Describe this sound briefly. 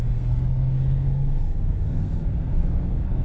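Car engine and road rumble heard from inside the cabin as the car pulls away and speeds up.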